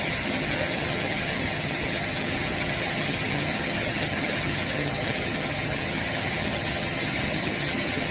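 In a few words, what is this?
surf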